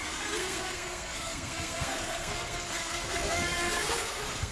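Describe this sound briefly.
Several 1/10-scale electric touring RC cars running on a track, their motors and drivetrains whining up and down in pitch over and over as they accelerate and slow for corners.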